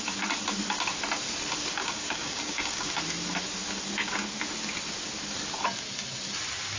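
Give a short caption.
Chopped vegetables and spices frying in oil in a non-stick pan, sizzling steadily, while a wooden spatula stirs them with quick scrapes and taps against the pan.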